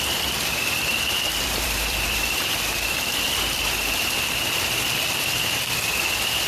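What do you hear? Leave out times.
Steady rain falling, with frogs calling throughout.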